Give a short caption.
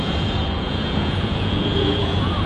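Steady low rumbling background noise at an even level, with no distinct events standing out.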